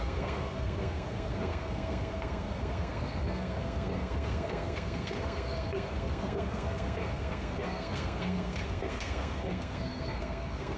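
Metro station ambience: a steady low rumble with a steady hum and scattered clicks and clacks.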